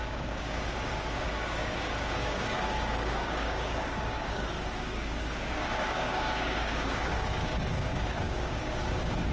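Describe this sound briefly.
Eurocopter EC135 twin-turbine helicopter hovering low.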